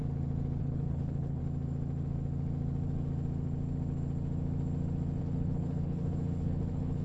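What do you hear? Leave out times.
Peterbilt 379 semi-truck's diesel engine running steadily at constant speed on the highway, heard from inside the cab, with a faint high whine above it.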